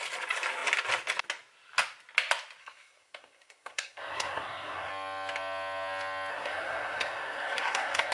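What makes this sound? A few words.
vacuum sealer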